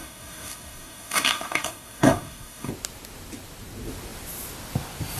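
A wooden lidded canister set down on a table: a few light clicks of handling, then one solid knock near the middle, followed by a couple of smaller taps and soft touches near the end as it is gripped again.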